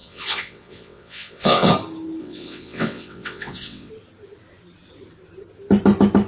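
Water poured from a steel bowl into a steel cooking pot, then a loud clank of metal on the pot about one and a half seconds in that rings on briefly. Quieter stirring and scraping follow, and near the end a fast run of rapid knocks, about eight a second.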